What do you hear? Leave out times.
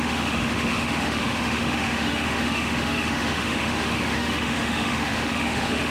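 A vehicle engine idling steadily: an even, low hum with no change.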